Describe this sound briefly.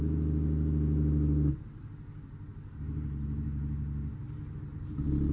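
Cummins ISX 525 hp diesel in an International ProStar dump truck loaded with gravel, heard from inside the cab, pulling through the gears of its 18-speed transmission.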